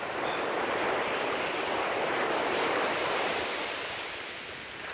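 Small waves breaking and washing up a sandy beach: a hiss of surf that swells to a peak about three seconds in, then eases off.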